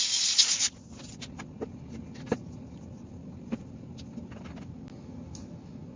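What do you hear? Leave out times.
Compressed air blasted into a dusty laptop CPU cooling fan to clear it.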